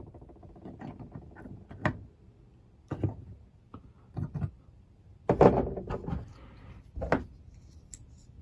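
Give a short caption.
Small plastic model figures being handled and seated on a plastic bridge-set model.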